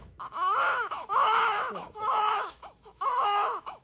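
Newborn baby crying minutes after birth, in four short wavering wails separated by brief pauses.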